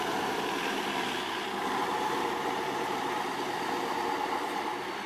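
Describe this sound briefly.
Tatra 813 8x8 trial truck's diesel engine running under load on a steep climb, its revs rising and falling.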